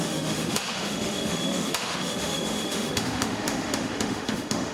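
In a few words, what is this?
hammer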